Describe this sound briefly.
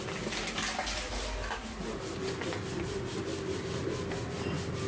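Plastic food packet rubbed and crinkled in hands close to the microphone.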